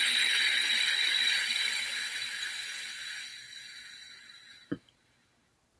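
A woman's long, slow exhale through pursed lips: a breathy whoosh with a faint whistling tone in it that starts loud and fades away over about four seconds, emptying the belly in a diaphragmatic breathing exercise. A short click follows near the end.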